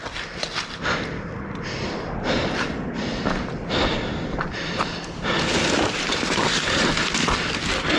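Specialized Stumpjumper Evo Alloy mountain bike descending a loose dirt singletrack: tyres running over dirt with many small clicks and rattles from the bike. It gets louder about five and a half seconds in.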